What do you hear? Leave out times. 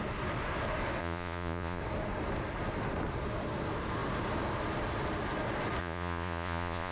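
Wind rushing over a bike-mounted action camera's microphone as it rides along the road, with cars passing in the traffic lane.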